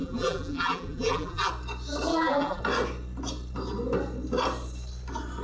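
Metal spoon scraping and stirring desiccated coconut in a dry non-stick frying pan, in quick repeated rasping strokes about three a second, as the coconut is dry-toasted.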